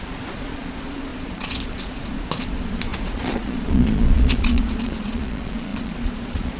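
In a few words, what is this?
kitten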